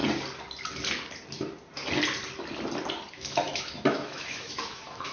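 Teeth being brushed with a toothbrush: wet scrubbing strokes, irregular, about one or two a second.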